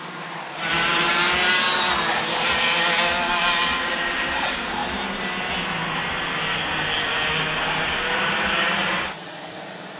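Several IAME X30 125 cc two-stroke kart engines racing, a high buzzing whine of overlapping pitches that waver as the karts brake and accelerate. It comes in suddenly about half a second in and cuts off just before the end.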